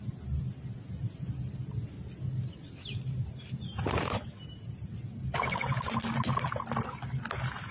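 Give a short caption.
Spotted dove's wings flapping in a short flurry as it takes off, just after a single sharp knock. Rapid high trills recur.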